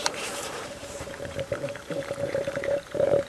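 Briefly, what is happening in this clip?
Plunger coffee press being pushed down by hand into a mug.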